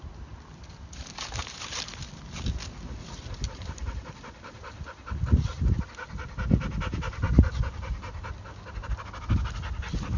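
Kars shepherd dog panting hard and fast while biting at a tree trunk, with dry twigs rustling and several heavy low thumps, the loudest in the middle of the clip.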